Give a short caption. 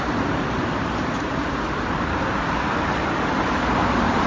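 Steady city street traffic noise: road vehicles running and passing.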